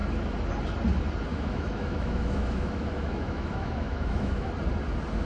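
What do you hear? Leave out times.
Scania N230UD double-decker bus's five-cylinder diesel engine running at near idle with the bus almost stationary, heard from the upper deck as a steady low rumble.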